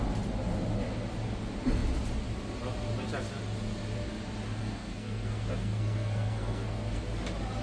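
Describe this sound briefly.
Ngong Ping 360 gondola cabin being carried through the terminal station: a steady low machinery hum.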